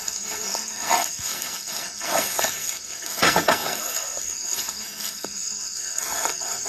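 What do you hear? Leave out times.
Insects chirring steadily in a high, unbroken drone.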